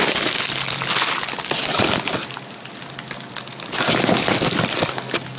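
Packaging crinkling and rustling as a mailed package is opened and its contents pulled out by hand: a long bout of crackling, a pause, then a shorter bout about four seconds in.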